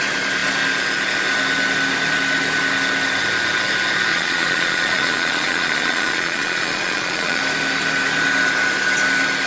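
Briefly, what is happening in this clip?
Honda DOHC VTEC four-cylinder engine idling steadily, with a steady high whine over it.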